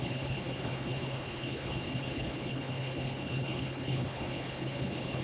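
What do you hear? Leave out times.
Aviation refuelling truck's engine and pump running steadily while delivering fuel: a constant low hum with a thin steady high whine above it.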